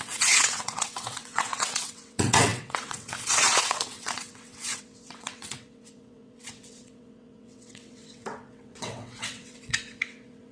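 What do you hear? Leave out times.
Scissors cutting through a paper mail envelope.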